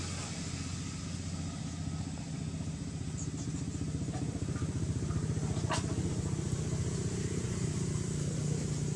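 A motor vehicle's engine running steadily as a low rumble, growing slightly louder, with a brief high squeak about five and a half seconds in.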